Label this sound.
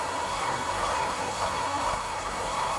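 blower fan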